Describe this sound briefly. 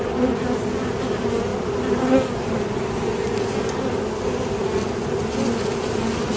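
Honeybee swarm humming steadily as the bees walk into a six-frame nuc box. A few brief louder swells rise over the hum.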